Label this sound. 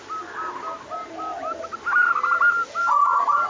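zebra dove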